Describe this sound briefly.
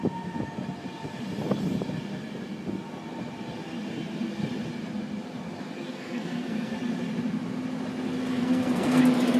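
InterCity 225 electric train of Mk4 coaches running past, its wheels clicking irregularly over rail joints.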